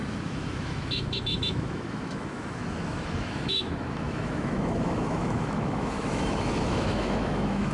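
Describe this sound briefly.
Steady low rumble of distant engines and traffic.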